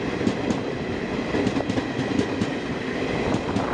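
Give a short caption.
Two passenger trains passing each other at speed on adjacent tracks, heard from a coach of one of them. The passing coaches make a steady rush, and wheels on the rails give a rapid, uneven clickety-clack.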